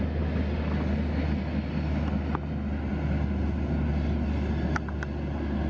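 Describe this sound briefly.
Diesel locomotive hauling a passenger train, its engine a steady low drone along with the running noise of the coaches on the track.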